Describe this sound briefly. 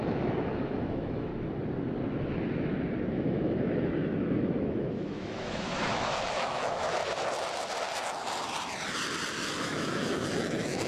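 McDonnell Douglas F-15 Eagle's twin turbofan jet engines on a climbing departure.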